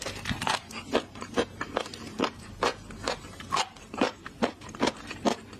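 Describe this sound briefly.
Close-miked wet chewing and mouth clicks of someone eating raw shrimp.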